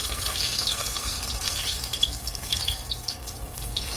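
Spring rolls deep-frying in hot oil: a steady sizzle with many small crackling pops. The spattering comes from liquid from the chow mein filling seeping into the oil.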